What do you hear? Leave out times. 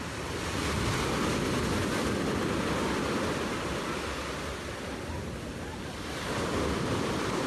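Black Sea surf breaking and washing up the beach.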